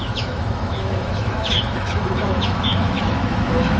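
Small birds chirping in short, sharp calls scattered through, over a low rumble that grows louder toward the end.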